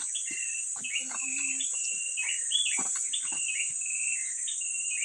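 Forest birds chirping in many short, gliding calls over a steady high-pitched insect drone, with occasional scuffs and knocks of hikers' footsteps on rock.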